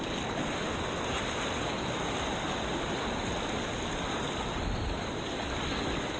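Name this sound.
whitewater rapids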